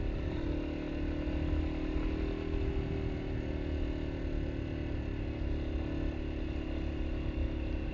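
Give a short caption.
Yamaha XT250's air-cooled single-cylinder four-stroke engine running at a steady cruise on a dirt road. Its note wavers slightly with the throttle over a steady low rumble.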